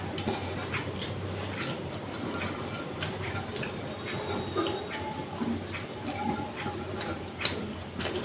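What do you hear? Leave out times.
Close-miked wet chewing and mouth clicks of a person eating by hand, faint.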